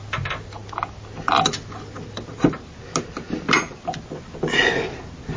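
Scattered small metal clicks and clinks as a bolt and a steel bracket are handled and fitted by hand. The sharpest click comes about three and a half seconds in, with a brief rustle about a second later.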